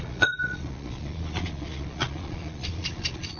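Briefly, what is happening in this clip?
Light hammer strikes on a steel muffler end cap.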